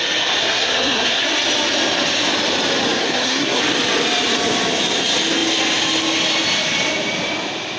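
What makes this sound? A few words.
jet engine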